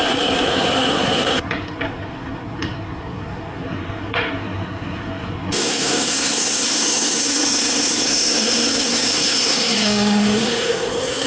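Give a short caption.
Wood lathe running with a steady hum, while a turning gouge cuts a spinning wooden blank and a paper towel rubs against the spinning turned piece. The sound changes abruptly several times between cutting, rubbing and quieter stretches.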